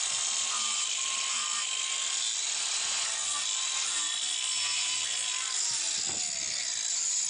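Corded DeWalt angle grinder fitted with a dish-shaped wood-carving disc, running at speed and cutting into the side of a wooden box: a steady motor whine over the rough noise of the disc tearing wood. Its pitch dips briefly under load about six seconds in, then recovers.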